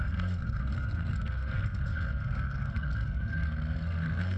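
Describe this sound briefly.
Race car engine heard from inside its stripped cabin, running hard throughout, its revs rising and falling again and again as the driver accelerates, lifts and shifts.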